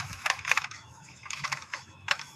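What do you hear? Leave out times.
Scattered light clicks and rustles of a plastic toy car being handled by hand and set down on a rug.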